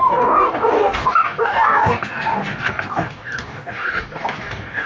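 Small dogs whining and yelping, high-pitched and excited, with short rising and falling cries throughout and some scuffling and clicks.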